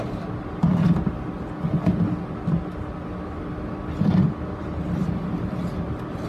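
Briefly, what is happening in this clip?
Handling noise from a plastic grid mounting board and moss root ball being turned and shifted on a plastic box: several soft knocks and rustles.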